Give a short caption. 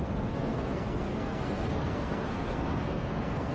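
Ocean surf washing steadily onto the shore, mixed with wind rumbling on the microphone.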